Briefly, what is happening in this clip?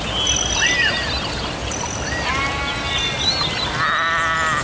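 Sheep bleating repeatedly in the distance.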